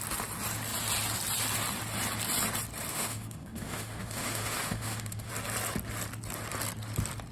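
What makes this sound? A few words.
paper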